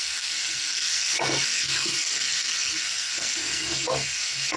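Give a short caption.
Chicken and vegetable stir-fry sizzling in a frying pan, with the scrapes and clicks of a spatula stirring it against the pan.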